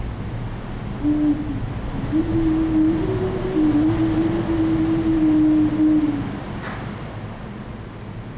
Rende 2nd Rd., Bade Dist., Taoyuan City - wind
The wind, typhoon
Zoom H2n MS+XY
Taoyuan City, Taiwan